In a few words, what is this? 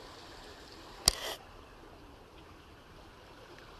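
ambient noise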